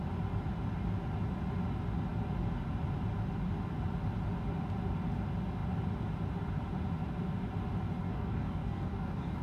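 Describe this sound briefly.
Steady cabin noise of a jet airliner descending on approach to land: a low, even roar of engines and rushing air, with a faint steady hum above it.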